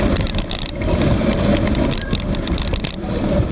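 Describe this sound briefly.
Wind rushing over the microphone and tyre and road noise from a bicycle ridden at speed on tarmac.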